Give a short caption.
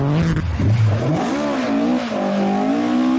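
Rally cars driven flat out on a stage, engines revving high and falling away through gear changes and braking. Several short passes follow one another, each starting or cutting off abruptly.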